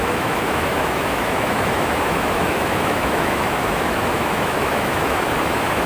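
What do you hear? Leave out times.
Shallow river rapids rushing over rocks: a loud, steady wash of water.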